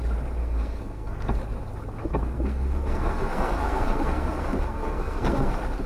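A 4x4 off-road vehicle creeping along a wet, muddy trail. There is a steady low engine rumble, with tyres sloshing through puddles and mud that swells a little past halfway, and a few sharp knocks.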